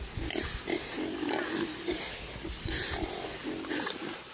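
Piglets grunting close to the microphone, short low grunts following one another, with a few sharp clicks among them.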